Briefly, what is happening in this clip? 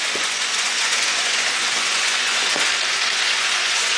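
Model train running along the layout's track: a steady hissing rattle of wheels and motor that grows louder as the train comes closer, with a few sharp clicks.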